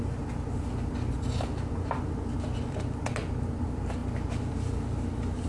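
Steady low room hum with faint rustles and a few soft clicks as a paperback picture book is handled and its pages turned.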